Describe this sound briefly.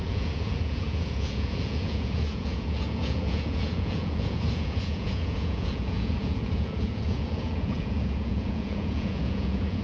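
HO scale model freight train rolling past, its freight cars' wheels clattering steadily on the rails over the low drone of the lead EMD diesels' sound-decoder engine sound.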